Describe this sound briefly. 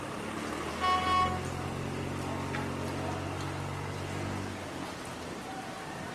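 Water rushing through the sluice gate.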